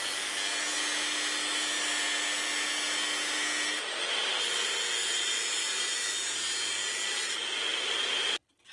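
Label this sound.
cut-off wheel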